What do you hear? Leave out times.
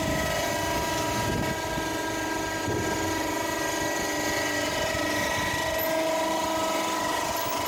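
Hydraulic horizontal cardboard baler running, its pump and motor giving a steady hum with several tones held over one another.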